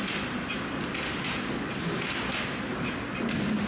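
Gymnastics bar and its steel tension cables creaking and clanking as a gymnast swings circles around the bar, heard as several short, sharp sounds, with a louder knock about three and a half seconds in.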